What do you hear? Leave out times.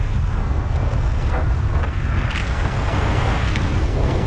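Wind buffeting a helmet camera's microphone during parachute canopy flight: a loud, steady low rumble with irregular gusty surges.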